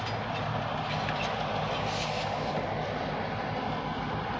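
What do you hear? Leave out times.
Diesel locomotive engines running with a steady drone as the locomotives move a train through the yard.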